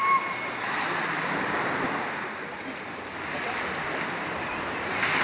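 Small sea waves washing onto a pebble beach, a steady surf that swells louder near the end.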